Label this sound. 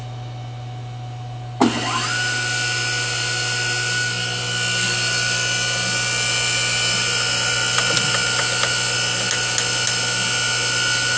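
surface grinder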